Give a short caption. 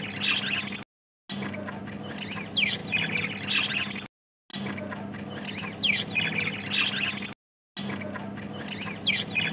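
A flock of budgerigars chattering and chirping, with quick falling chirps, over a steady low hum.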